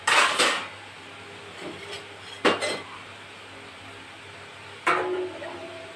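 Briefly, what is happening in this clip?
Stainless steel kitchen utensils clanking as they are taken down from a metal wall rack.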